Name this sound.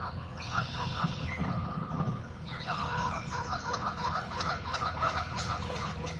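goose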